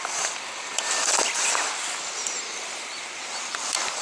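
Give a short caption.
A few sharp clicks from a Shimano Calcutta Conquest BFS baitcasting reel being worked in the hands.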